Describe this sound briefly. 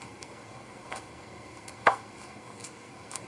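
Scattered soft taps and clicks of a paintbrush and a paper-covered canvas being handled on a tabletop.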